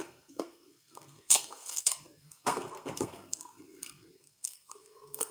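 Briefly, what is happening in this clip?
Close-up eating sounds: chewing and lip-smacking on boiled blue crab, with many sharp cracks and clicks as the crab's shell is pulled apart by hand.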